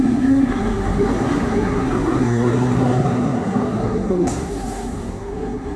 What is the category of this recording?
Sound effects > Vehicles